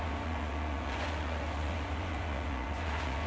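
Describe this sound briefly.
Heavy truck engine running steadily, a low, even rumble.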